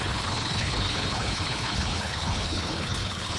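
Steady outdoor background noise with faint distant voices and vehicle engines.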